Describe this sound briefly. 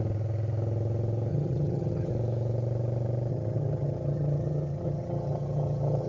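Hyosung GV650's V-twin engine, through its new aftermarket exhaust, running under way.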